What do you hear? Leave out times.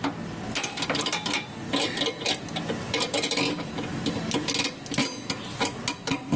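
Irregular metallic clicks and clinks of a combination wrench and locking pliers on the bolt and nut of a threaded-insert installation tool, as the wrench is worked on the nut in short strokes.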